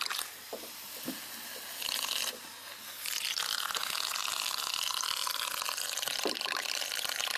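A balloon emptying through the exhaust nozzle of a small 3D-printed balloon-powered boat, a loud rapid sputtering hiss of air and water that starts about three and a half seconds in. The exhaust sits a little above the waterline, so the air sputters at the surface rather than bubbling fully underwater.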